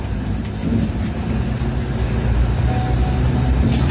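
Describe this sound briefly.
Volvo B11R six-cylinder diesel engine of a multi-axle coach running steadily under way, heard from inside the coach with road noise.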